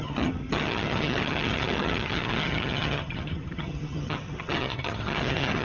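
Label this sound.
excavator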